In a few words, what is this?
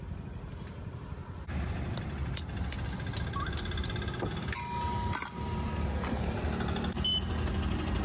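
juicer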